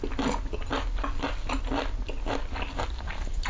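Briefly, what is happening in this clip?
Close-miked chewing of a crunchy napa cabbage root from kimchi stew.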